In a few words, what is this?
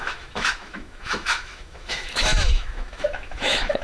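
human voice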